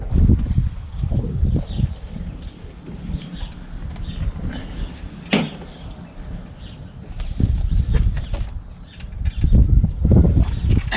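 Liftmaster 3-ton steel floor jack being pumped to raise a car: irregular low thumps from the handle strokes under load, and one sharp click about halfway through.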